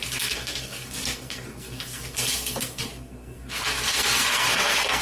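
Soft rustling and brushing of an infant bodysuit being laid on a heat press platen and smoothed flat by hand, with a few light taps. The rustling is louder near the end, over a faint steady low hum.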